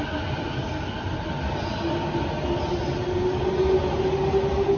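The B.B.BASE electric train, a converted 209 series multiple unit, runs past at close range. Its traction motors give a whine that rises steadily in pitch as it accelerates, over the rumble of the wheels on the rails.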